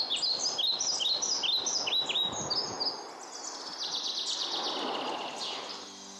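A songbird singing: a quick run of short, falling chirps for about three seconds, then a faster, buzzy trill, over a steady rushing background noise.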